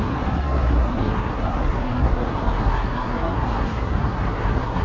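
Steady road traffic noise, a low rumble with no distinct events.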